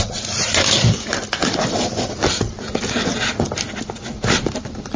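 Small cardboard box being handled and picked open by hand: irregular clicks, scratches and small tearing and crinkling sounds of card and paper.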